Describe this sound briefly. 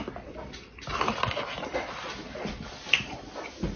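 A person biting into and chewing a mouthful of a chicken tortilla wrap close to the microphone: irregular wet mouth noises, smacks and small clicks.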